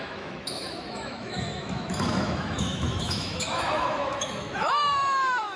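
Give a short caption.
Volleyball being played on an indoor gym court: the ball being struck and hitting the floor.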